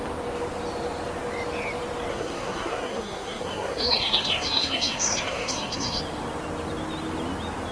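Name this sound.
bird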